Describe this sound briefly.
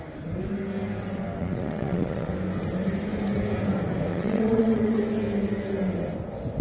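Kyotei racing hydroplanes' two-stroke outboard motors running across the water in a group.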